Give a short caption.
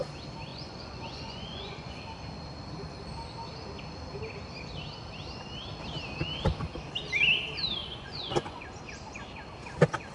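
Forest ambience: a steady high drone of insects with many birds chirping.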